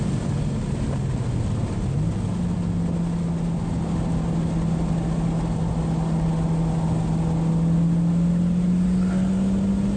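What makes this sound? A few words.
car engine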